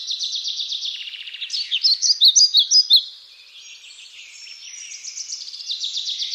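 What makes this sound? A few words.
songbird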